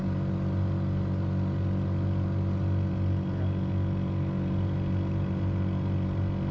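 Stock Honda Supra 125 single-cylinder four-stroke motorcycle engine, driving a boat's propeller, running steadily at high revs under load in top gear.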